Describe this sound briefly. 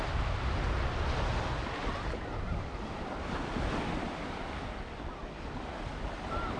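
Sea surf washing onto a sandy beach.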